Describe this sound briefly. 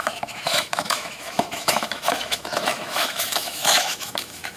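Clear plastic packaging tray and cardboard box being handled.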